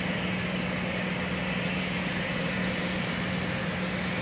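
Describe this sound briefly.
Floatplane engine running with a steady, unbroken drone.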